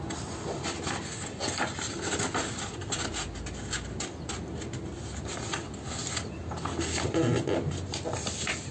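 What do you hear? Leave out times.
A sheet of A4 paper being folded and its creases smoothed flat by hand.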